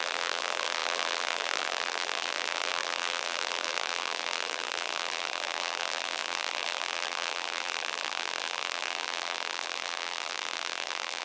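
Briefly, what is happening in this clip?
Several HO scale model trains running at once.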